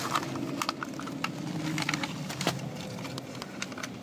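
A few light plastic clicks and taps as the small black plastic housing of a ride-on toy car's remote-control receiver module is handled and turned in the fingers.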